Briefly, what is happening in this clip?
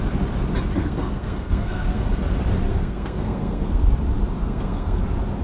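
City street ambience: a steady low rumble of traffic with a faint hiss above it.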